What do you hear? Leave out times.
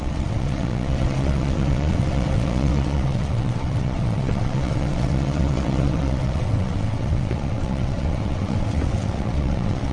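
Semi truck's diesel engine running steadily at highway speed, heard inside the cab with road and tyre noise.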